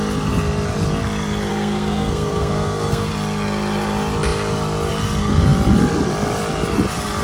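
Double-battery electric knapsack sprayer's pump running with a steady hum at high pressure while its nozzle hisses out a fine spray. A louder low rumble comes about six seconds in.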